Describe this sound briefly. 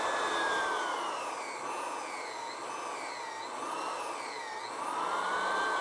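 Electric floor edger sander running with its spinning rubber pad pressed onto abrasive paper, sanding down the inside of the pad to dress it. The motor's whine rises and dips over and over as the load on the pad changes.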